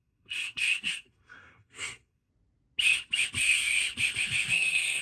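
Small metal keychain whistle blown with the lips wrapped around its whole body. Three short shrill toots about half a second in and two weaker ones after them, then a long, wavering blast that starts just past halfway.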